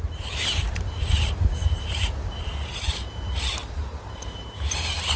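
Axial SCX24 Deadbolt micro RC crawler's small electric motor and gears rasping in about six short throttle bursts as it climbs over rocks.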